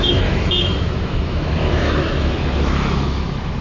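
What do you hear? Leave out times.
Street traffic.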